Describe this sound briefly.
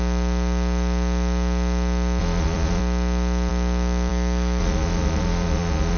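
Steady electrical mains hum: a low, unchanging buzz with fainter higher tones stacked above it and a light hiss.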